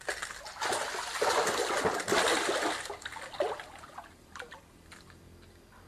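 A hooked fish thrashing and splashing at the water's surface. There is a loud burst of splashing lasting about two seconds, then a few single splashes.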